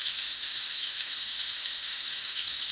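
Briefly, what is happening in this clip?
Flour-dredged flatfish frying in hot oil in a pan, a steady dense sizzle.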